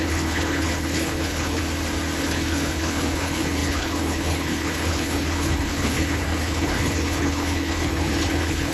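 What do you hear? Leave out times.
Small boat's engine running steadily at low, no-wake speed: a constant low drone with the hiss of water moving along the hull.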